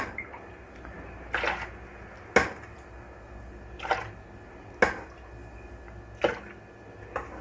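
A metal ladle scooping cooking water from a pressure cooker's pot and pouring it into a plastic blender jar. The result is faint, separate clinks and short splashes, about seven of them, one every second or so.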